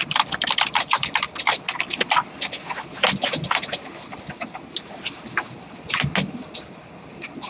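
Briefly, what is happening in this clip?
Typing on a computer keyboard.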